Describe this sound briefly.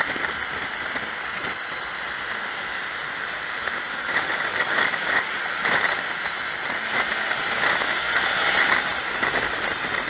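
Motorcycle riding along: steady wind and road noise with the engine's hum faint beneath it, slowly growing louder.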